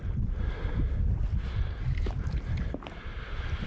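Wind rumbling on the microphone and water against a plastic kayak hull, with a few faint clicks or knocks.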